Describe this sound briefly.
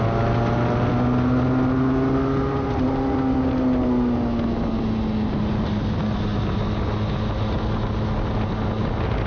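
Benelli TRK 502's parallel-twin engine through its stock exhaust, heard from the rider's seat.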